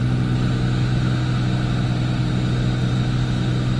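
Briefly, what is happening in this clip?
The propeller engine of a high-wing light aircraft in level flight, a steady, unchanging low drone.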